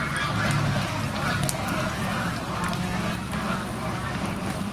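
Cheese-filled potato balls deep-frying in hot oil: a steady sizzle with many sharp crackles and pops.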